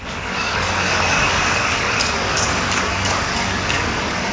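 Steady city street traffic noise: a continuous hum of passing road vehicles, with a few faint clicks above it.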